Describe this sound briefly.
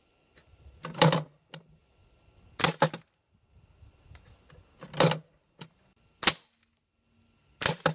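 Gamo Swarm Maxxim break-barrel air rifle fired repeatedly at a steel knock-down field target, with pellets striking the metal.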